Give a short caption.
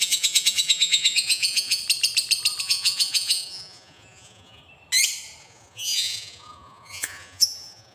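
Fischer's lovebird giving its long chattering call (ngekek): a very fast, high-pitched trill.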